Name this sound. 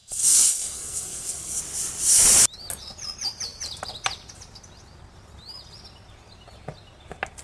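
frying onions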